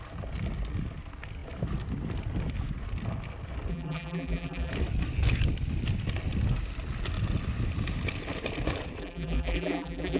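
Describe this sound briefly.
Mountain bike riding fast down a dirt and rocky singletrack: tyres crunching over dirt and stones and the bike rattling over bumps, with a steady low rumble of wind on the microphone.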